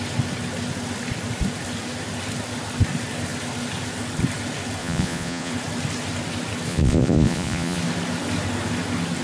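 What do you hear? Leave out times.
Water from a wall fountain running down a metal disc sculpture and splashing below, a steady hiss.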